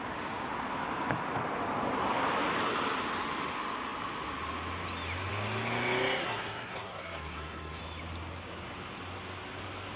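Road traffic crossing a bridge close by. A passing vehicle's tyre and engine noise swells about one and a half to two and a half seconds in. Around five and a half seconds in comes a vehicle with a rising engine note as it accelerates, and a low engine drone carries on through the second half.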